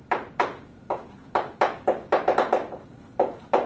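Chalk striking and scraping on a blackboard as a word is written: about a dozen sharp, irregular taps, several in a quick run in the middle.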